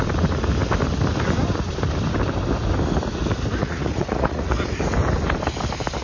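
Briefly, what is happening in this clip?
Steady wind rush and low rumble from a pickup truck on lake ice, heard through the open driver's window.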